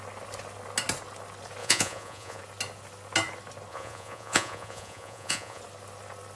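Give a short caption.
A spoon stirring beef in a stainless steel pot of boiling water, knocking sharply against the metal more than a dozen times at irregular intervals.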